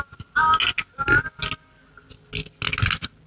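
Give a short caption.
Small plastic toy car being handled and turned in the fingers: scattered faint clicks and scrapes of plastic.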